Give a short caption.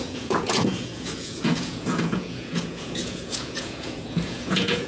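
Scattered clicks and knocks of hands and a hand tool working the wire connections on a microwave oven's sheet-metal casing.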